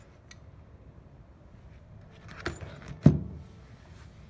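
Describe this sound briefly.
Handling noise from a scooter charger's cord and metal-cased box being moved on a table: scattered light clicks, taps and rustles.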